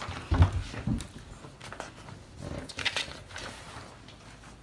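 Two short, low grunts near the start, then a sheet of paper rustling as it is picked up and unfolded about three seconds in.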